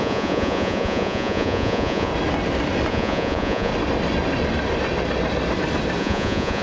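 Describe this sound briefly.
A Nathan K5LA chime horn on a freight train sounds a few blasts.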